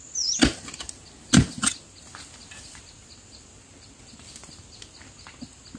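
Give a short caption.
Sharp, irregular blows of a tool striking bamboo, about a dozen in all.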